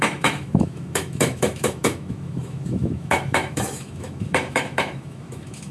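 Irregular sharp metallic clinks and knocks, about two or three a second, from sheet-metal exhaust parts being handled, over a steady low hum.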